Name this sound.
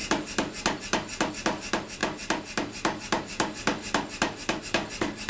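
power hammer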